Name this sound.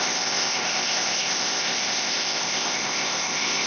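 motor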